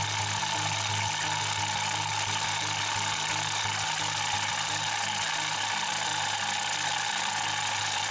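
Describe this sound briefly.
Small four-stroke generator engine running steadily with its valve cover removed, so that oil can be seen reaching the rocker arms and valve gear.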